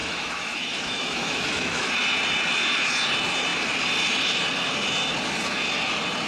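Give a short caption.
Short SD3-60 Sherpa's twin Pratt & Whitney PT6A turboprop engines running at taxi power as the aircraft taxis.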